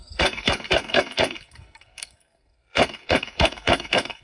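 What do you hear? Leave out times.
A shot timer's short beep.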